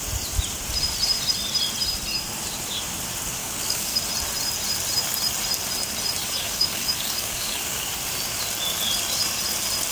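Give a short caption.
Outdoor garden ambience: a high, pulsing trill that runs in long spells with brief breaks, and a few short falling bird chirps now and then.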